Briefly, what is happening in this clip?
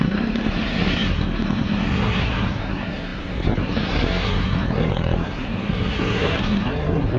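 A column of maxi-scooters riding past one after another, their engines humming and tyres hissing.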